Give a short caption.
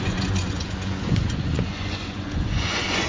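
Wind buffeting the camera microphone: a loud low rumble.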